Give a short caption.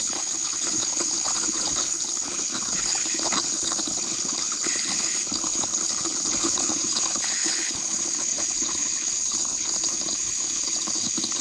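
Steady muffled underwater noise picked up by a GoPro in its waterproof housing, sunk in a crab pot on the seabed.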